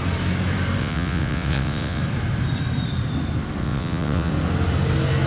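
Roadside traffic noise: a steady low rumble of passing vehicles.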